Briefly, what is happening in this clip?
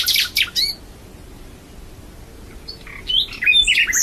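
A songbird singing.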